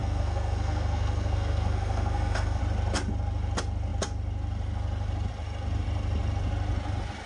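Tractor engine running steadily after a jump start, its alternator charging the battery. Four sharp clicks come about half a second apart near the middle.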